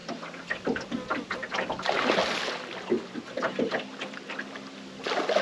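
Scattered small clicks and knocks from fishing tackle and movement on an aluminium boat deck as a lure is worked, over a faint steady hum, with a short rush of noise about one and a half seconds in.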